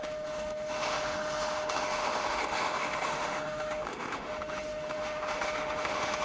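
Radiofrequency ablation generator giving its steady activation tone while the wand is fired in the shoulder joint, with a short break about four seconds in. A faint hiss joins from about a second in.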